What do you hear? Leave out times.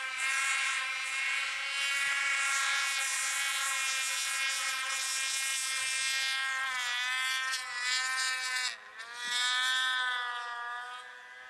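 Two-stroke snowmobile engine running at a high, wavering pitch as the throttle is worked.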